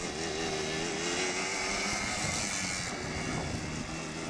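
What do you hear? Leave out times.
Yamaha Blaster ATV's two-stroke single-cylinder engine revving as the quad rides around, its pitch rising and falling.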